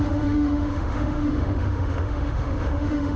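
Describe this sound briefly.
Wind rushing over the microphone of a moving electric bike, a heavy low rumble, with a steady hum from the e-bike's hub motor and tyre noise on pavement.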